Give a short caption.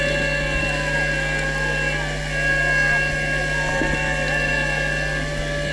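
A steady low electrical hum with faint, steady high whining tones, the sound of an open commentary microphone and sound system between calls, with faint indistinct wavering sounds underneath.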